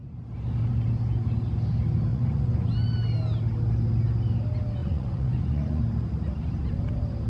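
Piston engine and propeller of a low-flying agricultural crop-duster plane, a steady drone that comes in under a second in and holds. A brief high arched call sounds over it about three seconds in.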